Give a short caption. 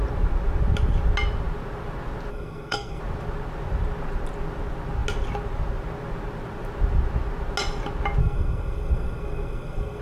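Metal ladle clinking against a ceramic plate as sauce is spooned over steamed fish: a dozen or so light, irregularly spaced clinks.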